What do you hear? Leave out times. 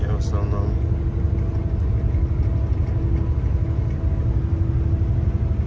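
Cab-interior sound of a Kenworth W900L heavy-haul tractor's diesel engine and drivetrain while driving: a loud, steady low rumble.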